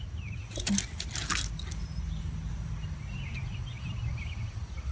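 Metal tags on a dog's collar jingling in two short bursts about one and one and a half seconds in, as the dog moves on gravel, over a low steady rumble.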